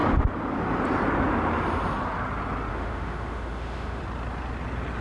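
A short loud rush of noise ending in a low thump under half a second in, then steady outdoor background noise: an even hiss over a low rumble.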